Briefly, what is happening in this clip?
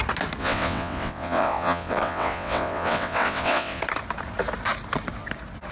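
Skateboard on concrete.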